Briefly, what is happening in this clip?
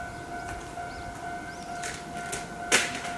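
Railway warning alarm ringing steadily as a train approaches the station.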